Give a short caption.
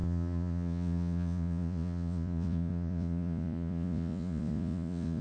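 Inside an ÖBB class 5047 diesel railcar on the move: the diesel engine hums steadily over the rumble of the wheels on the track.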